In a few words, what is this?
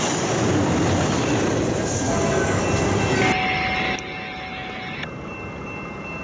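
freight train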